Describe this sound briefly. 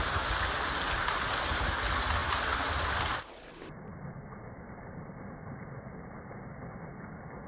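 A stream of water falling onto a concrete floor and splashing, a steady rushing hiss.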